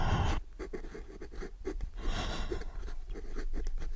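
A breathy exhale right at the start and another about halfway through, with soft scattered clicks and light rustling between them.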